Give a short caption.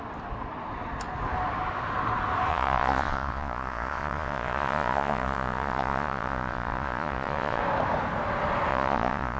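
Steady road-traffic noise, a continuous rush of cars crossing the bridge.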